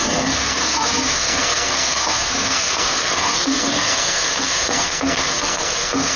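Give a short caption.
Wooden spatula stirring and scraping through cashews, mint, coriander and green chillies frying in oil in an aluminium pot: a steady sizzle with scattered short scrapes against the pot.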